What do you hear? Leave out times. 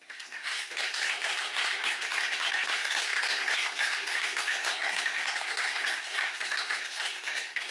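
Audience applauding.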